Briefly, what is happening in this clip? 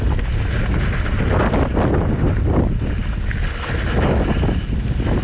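Mountain bike rolling along a dry dirt singletrack, its tyres crunching over loose dirt and stones and the bike rattling over bumps, under heavy wind buffeting on the camera microphone.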